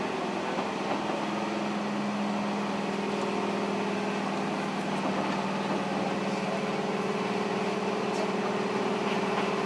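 Steady electrical hum inside an Eizan Electric Railway train car: a low hum with a higher tone held above it, over an even running noise.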